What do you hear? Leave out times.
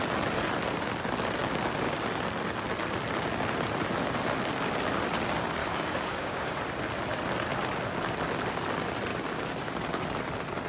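Rain falling on a canvas wigwam cover, heard from inside.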